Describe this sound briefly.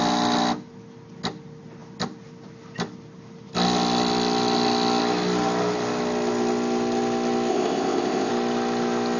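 Breville espresso machine's pump running steadily while brewing espresso, a continuous buzzing hum.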